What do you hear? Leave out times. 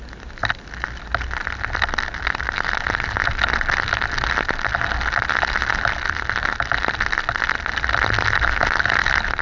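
Deep powder snow spraying over a skier and pattering densely onto the pole-mounted camera, a fast crackling patter with low wind rumble underneath.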